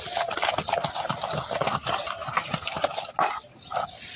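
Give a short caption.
Wire whisk clinking and scraping against a steel bowl as milk is beaten into flour for cake batter.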